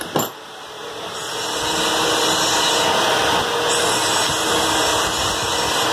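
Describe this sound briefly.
A few sharp metallic clicks.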